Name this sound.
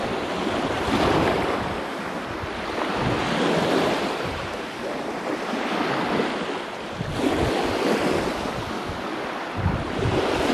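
sea waves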